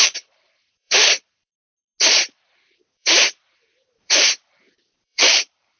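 Kapalabhati breathing: six sharp, forceful exhalations through the nose, about one a second, with silence between.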